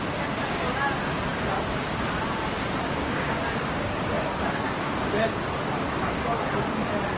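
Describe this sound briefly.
Heavy rain falling steadily on a wet street and pavement, an even hiss of rain that never lets up.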